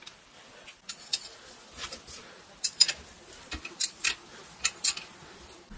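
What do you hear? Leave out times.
Small handling sounds of hand tools and metal parts on a workbench.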